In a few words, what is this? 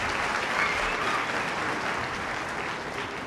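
crowd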